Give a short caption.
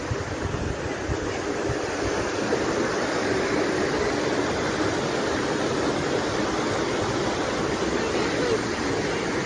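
Steady rush of flowing water.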